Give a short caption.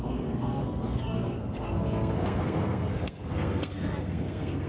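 Propeller warplane's piston engine droning steadily as it makes a low pass.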